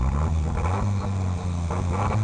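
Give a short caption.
Off-road racing truck's engine heard from inside the cab.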